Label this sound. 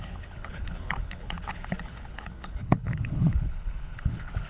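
water splashing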